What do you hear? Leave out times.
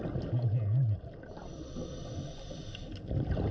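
Scuba diver breathing through a regulator underwater.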